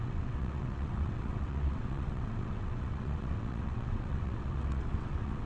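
Room tone: a steady low hum with faint hiss, and one faint click about four and a half seconds in.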